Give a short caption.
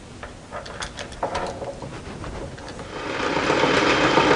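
A few light metal clicks and clinks as a quick-change tool holder is set on the lathe's tool post.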